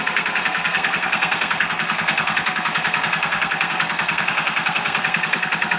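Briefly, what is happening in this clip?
Tractor engine idling with a rapid, even firing beat.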